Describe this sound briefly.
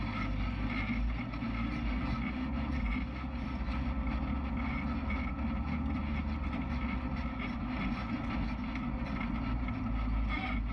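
Side-by-side UTV engine running steadily while driving along a rough dirt trail.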